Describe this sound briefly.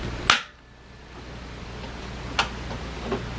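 Irregular clicks and taps of hard plastic as batteries are fitted into a Nerf Tactical Light flashlight and it is closed up and switched on.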